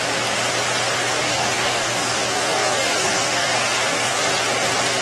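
Steady, even hiss of outdoor background noise, with no distinct event.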